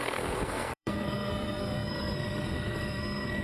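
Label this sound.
aircraft engine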